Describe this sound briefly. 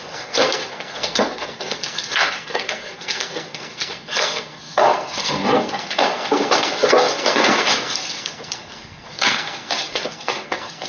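Plastic trading-card pack wrappers crinkling and being torn open by hand, with cards rustling and irregular sharp clicks and taps.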